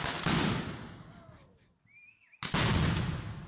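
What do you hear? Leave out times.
A ground-level firework batteria of the southern Italian kind, a long chain of firecrackers set off along the street, going off in a dense rapid crackle of bangs.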